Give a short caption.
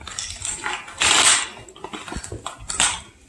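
Large cardboard floor-puzzle pieces being slid, swept and dropped on a hardwood floor as they are sorted by hand.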